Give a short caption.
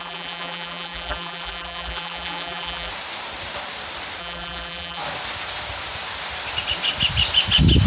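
Steady rain falling on a dirt yard and vegetation.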